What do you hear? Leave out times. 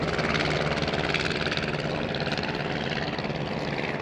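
Piston engines of replica SE5A biplanes droning in a flypast.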